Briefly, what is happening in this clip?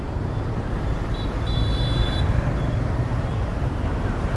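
Street traffic of motorbikes and scooters heard from among the traffic while moving along the road, with a steady low rumble.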